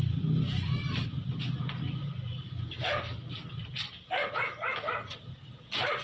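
Small dog shut in a plastic pet carrier, barking and yipping in short scattered bursts with a quicker run of yips in the second half, over a steady low hum.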